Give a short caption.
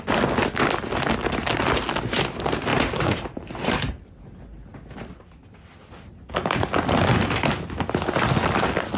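A thick duvet and bedding rustling and crumpling as they are gathered up, folded and pushed into a laundry bag.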